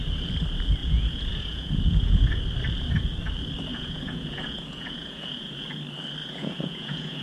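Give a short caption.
A dense chorus of many small frogs calling together from swampy water, a continuous high, pulsing trill with no gaps.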